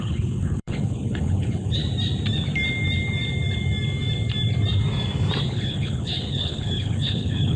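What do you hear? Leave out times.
Outdoor ambience of steady low background noise.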